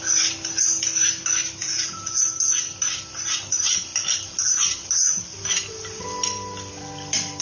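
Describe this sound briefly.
Steel spoon stirring in a stainless steel pot of moong dal payasam.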